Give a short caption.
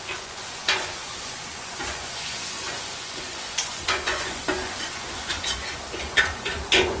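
Scallops sizzling on a hot flat-top griddle while a metal spatula and fork flip and scrape them.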